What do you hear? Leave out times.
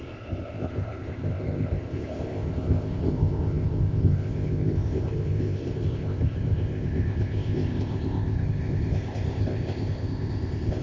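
CPTM electric multiple-unit passenger train passing close by as it pulls away: traction motors whine in rising tones over a heavy rumble of wheels on the rails.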